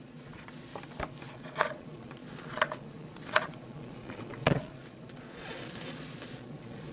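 About six light clicks and taps of small things being handled, scattered through the first five seconds with the last one the loudest, over a steady low hum.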